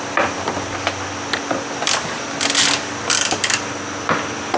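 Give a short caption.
Quarter-inch-drive ratchet clicking as it works a socket on a universal joint, with knocks of the tool against metal.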